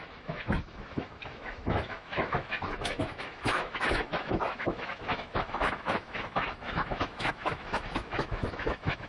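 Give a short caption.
Footsteps crunching on a dry, rocky dirt trail: a quick, uneven run of short scuffs from several walkers.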